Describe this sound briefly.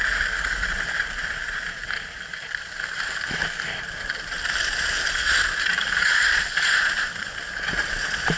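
Skis scraping and hissing over groomed snow on a downhill run, swelling and easing with each turn, with wind rushing over the microphone.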